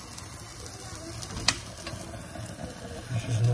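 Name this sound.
frying pan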